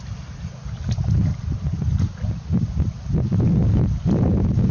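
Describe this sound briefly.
Wind buffeting the microphone: a heavy, rough rumble throughout, over the sound of water stirred by people wading in a shallow ditch.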